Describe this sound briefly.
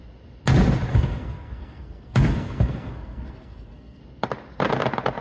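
Aerial fireworks shells bursting overhead.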